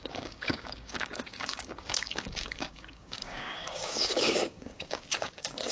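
Close-miked eating of spicy mala tang soup: wet chewing clicks and smacks, then, about three and a half seconds in, a long slurp of noodles lasting about a second, followed by more chewing.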